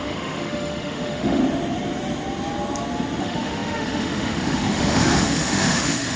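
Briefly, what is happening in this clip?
A freight train of tank wagons rolling past, with a steady rumble of wheels on rail.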